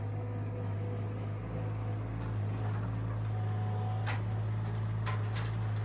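Avant compact loader's engine running steadily under load as it carries a log in with its grapple. In the second half come a few sharp knocks as the log is set down onto the pile.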